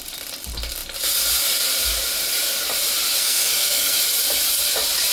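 Garlic sizzling as it sautés in a small saucepan, stirred with a spoon. The sizzle starts suddenly about a second in, then runs steadily.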